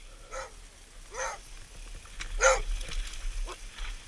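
A dog barking: four short barks, each dropping in pitch and spaced irregularly, the third the loudest, over a steady low rumble.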